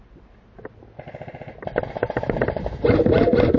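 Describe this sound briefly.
Airsoft electric rifle firing.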